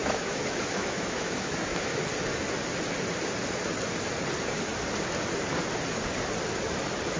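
Steady rush of flowing river water in a rocky gorge, fed by a waterfall upstream.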